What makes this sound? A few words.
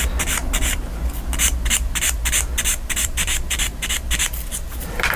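file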